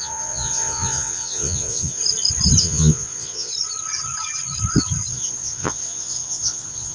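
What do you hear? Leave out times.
Birds chirping and calling over a steady high-pitched insect drone.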